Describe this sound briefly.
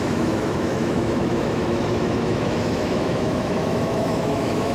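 N700-series Shinkansen train pulling out of a station. A steady electrical hum gives way to the traction motors' whine, which climbs steadily in pitch as the train picks up speed, over a growing rush of wheels and air.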